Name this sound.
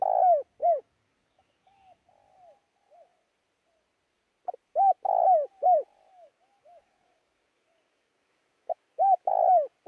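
dove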